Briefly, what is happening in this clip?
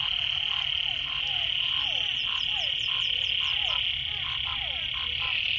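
Chorus of frogs calling from a rain-filled pond.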